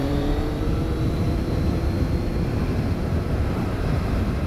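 Motorcycle engine running at road speed under heavy wind rush on the microphone. Its engine note climbs gently over the first two seconds or so, then sinks into the wind noise.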